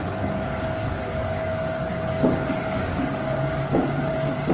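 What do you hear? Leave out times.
Steady machine-like whirring with a constant mid-pitched hum and a few soft knocks.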